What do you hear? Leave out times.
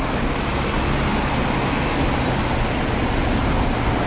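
City street traffic.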